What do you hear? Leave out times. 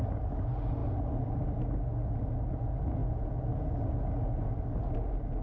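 Steady wind rush and buffeting on a bike-mounted action camera's microphone while riding a road bike at about 20 mph, a loud, even low rumble throughout.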